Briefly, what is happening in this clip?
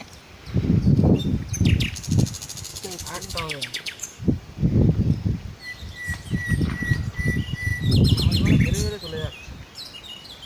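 Wild birds chirping and trilling repeatedly.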